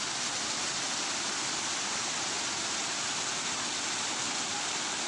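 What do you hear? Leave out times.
Waterfall cascading over low rock ledges.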